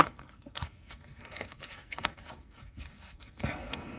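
Frosted plastic A7 cash envelopes being handled and shuffled in the hands: a series of light plastic clicks and taps, one sharper just after the start, with a soft rustle near the end.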